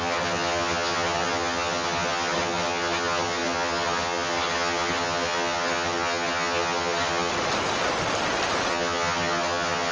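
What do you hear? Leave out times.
Steady rain falling, an even hiss with occasional sharper drop ticks standing out from it.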